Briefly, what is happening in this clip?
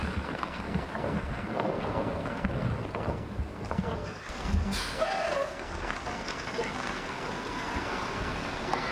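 Diesel truck running under way, a steady low engine drone buried in heavy road and wind rumble.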